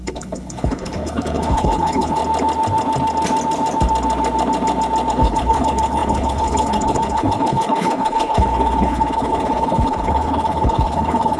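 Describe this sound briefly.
Brother Innov-is A80 computerised sewing machine stitching a decorative leaf pattern.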